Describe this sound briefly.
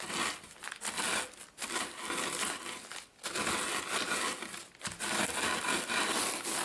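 Cookies being crushed to fine crumbs inside a plastic zip-top bag, with a rolling pin and by hand: plastic crinkling and crumbs crunching in repeated strokes.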